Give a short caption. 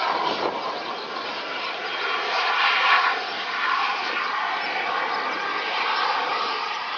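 Mitsubishi F-2 fighter's single F110 turbofan jet engine running as the jet moves along the runway: a steady whine over a rushing noise that swells and eases slightly.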